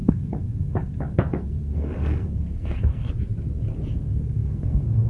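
Cats meowing, with a thin, held mew near the end. A few sharp clicks or taps sound in the first second and a half, over a low hum that grows louder toward the end.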